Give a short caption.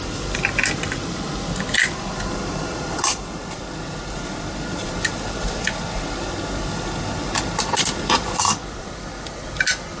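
Light clicks and taps of small diecast toy-car parts being handled and fitted together.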